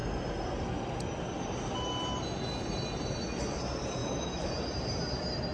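Metro train running on the track, a steady rumble with faint high-pitched wheel squeal.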